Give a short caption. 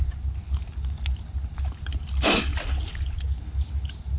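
A man chewing pieces of roasted rabbit meat close to the microphone: soft, irregular mouth clicks over a pulsing low rumble.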